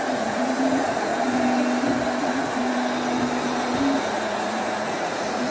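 Handheld hair dryer blowing steadily on hair: a continuous rush of air over a motor hum that wavers slightly in pitch.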